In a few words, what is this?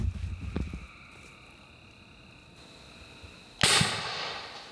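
rifle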